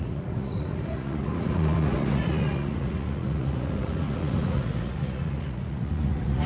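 Low, steady rumble of motor vehicle noise.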